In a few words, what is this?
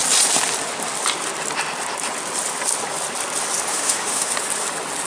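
creek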